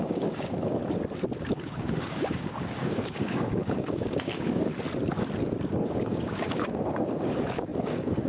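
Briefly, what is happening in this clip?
Wind buffeting the microphone, with choppy water slapping and splashing against a kayak's hull: a steady rush broken by frequent small splashes.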